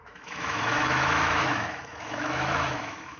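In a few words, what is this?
sewing machine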